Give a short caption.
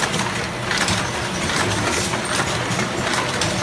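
Automatic ointment cartoning machine running: a dense, steady clatter of clicks and knocks from its conveyor and carton-handling mechanism over a low mechanical hum.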